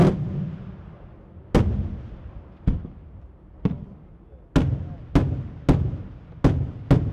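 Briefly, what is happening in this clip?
Daytime aerial fireworks shells bursting overhead.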